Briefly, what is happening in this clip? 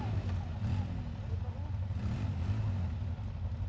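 Quad bike (ATV) engine revving again and again, pitch climbing and falling, as it is driven through deep mud ruts.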